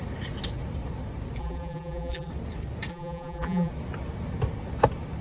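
Steady low rumble of heavy rain on a car, heard from inside the cabin, with a few light clicks and scrapes of a plastic spoon in a Blizzard cup and one sharper click about four and a half seconds in.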